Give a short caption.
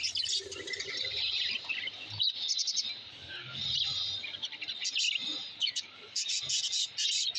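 A flock of budgerigars chirping and warbling together: a dense, unbroken chatter of overlapping high chirps.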